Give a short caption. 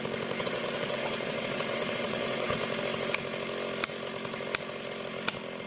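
Chainsaw running at full throttle while cutting into a tree trunk.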